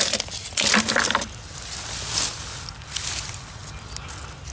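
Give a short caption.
Hands rummaging through dry grass and dead plant debris full of small plastic litter: rustling and crinkling.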